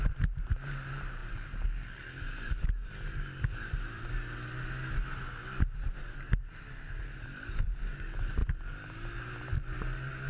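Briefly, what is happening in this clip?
Honda TRX90 mini quad's single-cylinder four-stroke engine being ridden hard on a dirt track, its pitch climbing and dropping again and again as the throttle is opened and eased off.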